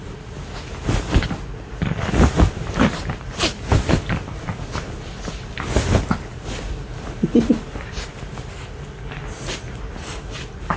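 Miniature dachshunds scuffling on a bed comforter: irregular soft thumps and rustling of bedding. A little past the middle comes the loudest moment, a short burst of three quick pitched dog sounds.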